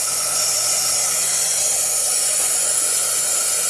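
Steady, unbroken hiss of rushing air with a faint low hum underneath, from the running Amada Brevis laser cutting machine.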